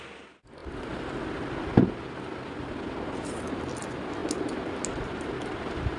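Objects being handled and set down on a wooden desk over a steady background hum: one sharp knock about two seconds in, then light clicks and a soft thud near the end as a chocolate bar is placed on the desk.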